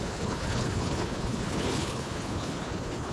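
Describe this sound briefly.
Sea surf breaking and washing over the rocks in a steady rush, with wind buffeting the microphone.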